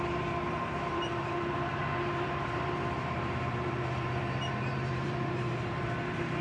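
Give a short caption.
Tank cars of a BNSF oil train rolling slowly past up the grade: a steady rumble of steel wheels on rail.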